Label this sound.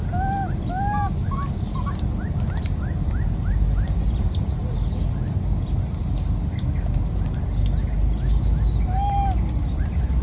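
animal call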